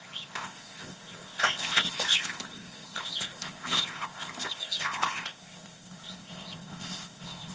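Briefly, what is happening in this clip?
Ducklings peeping, a string of short, high, falling cheeps.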